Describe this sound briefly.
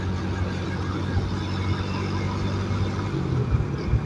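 Motorcycle engine running steadily while riding, over a constant rush of noise.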